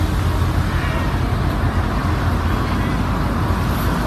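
A car driving past on the street, a steady low rumble of engine and tyres.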